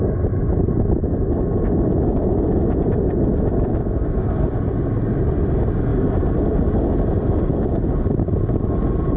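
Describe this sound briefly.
Motorcycle riding along, its engine running under a steady rush of wind over a helmet-mounted microphone.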